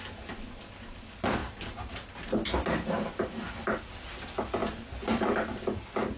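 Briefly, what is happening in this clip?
Wooden rungs of a rope ladder knocking and creaking as people climb down it, in a run of short irregular knocks and scrapes.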